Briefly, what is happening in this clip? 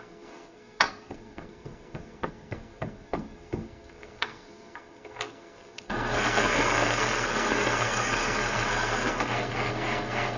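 Light clicks and knocks as a metal spindle adapter is handled on a Logan lathe's spindle nose.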